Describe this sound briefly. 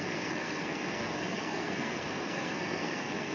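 Steady, even hiss of room background noise, unchanging throughout, with no distinct sounds in it.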